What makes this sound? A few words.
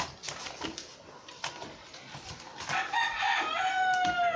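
rooster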